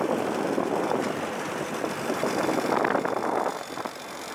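Tractor engine running as it drives along the road, heard from on board as a dense, rough rumble; the noise drops a little near the end.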